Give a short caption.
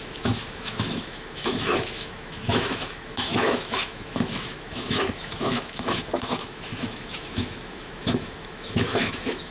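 Hands working couscous grains in a wooden bowl.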